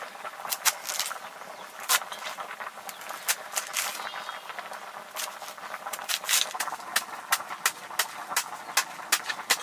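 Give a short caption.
Kitchen utensil work while cooking.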